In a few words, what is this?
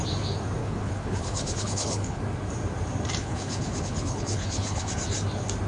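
colouring on paper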